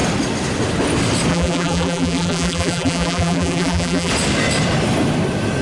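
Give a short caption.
Double-stack intermodal freight train rolling past at speed: a steady rumble of container well cars with the wheels clacking rhythmically over the rail joints.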